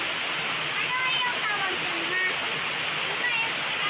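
Heavy rain pouring down in a steady, unbroken hiss.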